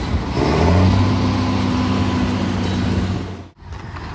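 Mercedes-Benz 1620 truck's diesel engine running steadily, then cut off abruptly about three and a half seconds in.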